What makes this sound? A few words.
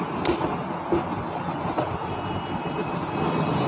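whiteboard eraser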